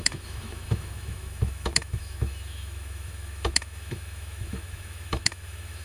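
Computer mouse clicking: four sharp clicks a second or two apart, with a few fainter ticks, over a steady low hum.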